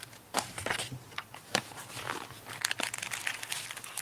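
Crinkling of thin protective wrap around phone accessories as hands pull them from a cardboard box, in irregular short rustles and clicks.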